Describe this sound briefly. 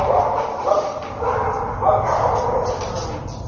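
Dogs barking, one bark after another with hardly a break.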